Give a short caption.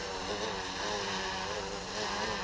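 Flip Sport FPV quadcopter's electric motors and propellers buzzing in a low hover, the pitch wavering up and down as the throttle shifts with quick control inputs.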